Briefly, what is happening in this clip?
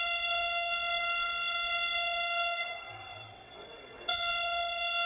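Horn of an approaching Vande Bharat Express train.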